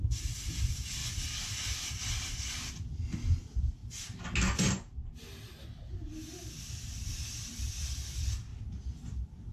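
Cloth rag rubbing over a copper water pipe stub and the surrounding tile, heard as hissing strokes that come in short, separate wipes later on. One louder knock about four seconds in.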